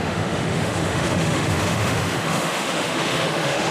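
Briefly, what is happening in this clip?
Double-stack intermodal freight cars rolling past.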